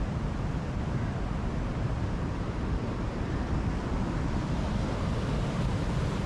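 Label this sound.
waterfall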